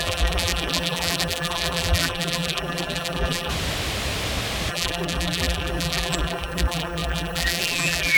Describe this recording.
Spring time, hot weather, a lot of wind in the leaves and alone with the big lime-tree.